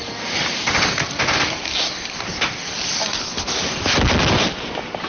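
Irregular sharp bangs and knocks, with one much louder burst lasting about half a second around four seconds in.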